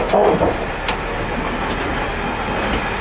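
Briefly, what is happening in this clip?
Diesel rail vehicle passing on the depot tracks.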